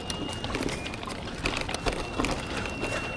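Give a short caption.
Mountain bike rolling over bumpy dirt, its parts rattling and knocking irregularly over the ground, with a thin high tone sounding on and off.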